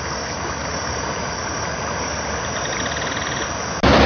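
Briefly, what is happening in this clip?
Flooded Una River rushing through rapids.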